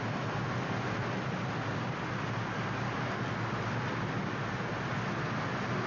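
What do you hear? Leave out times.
HO-scale model trains running on the layout: a steady rumble and hiss that holds level throughout.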